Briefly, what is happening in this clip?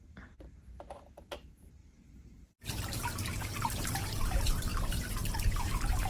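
Miniature dollhouse faucet running, a thin stream of water trickling and splashing into a small plastic sink over a low steady hum.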